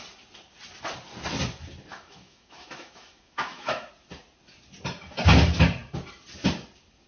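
Kitchen handling sounds: plastic food containers knocked and set down and a fridge door opened and shut, in scattered short knocks. The loudest is a heavy thump about five seconds in.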